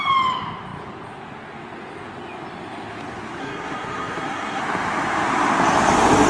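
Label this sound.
siren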